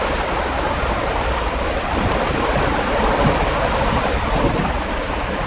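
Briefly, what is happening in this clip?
Ocean waves in steady surf.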